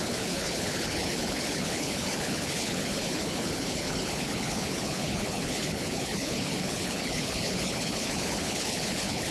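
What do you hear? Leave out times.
Muddy river floodwater rushing through the sluice gates of a headworks: a steady, loud rush of turbulent water.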